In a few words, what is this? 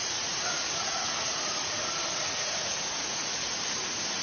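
ambience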